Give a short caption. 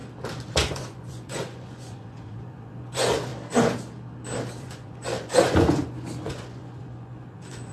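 Brushless electric motor of a Venom Mini Giant RC monster truck whirring in short throttle bursts as it drives on a tile floor.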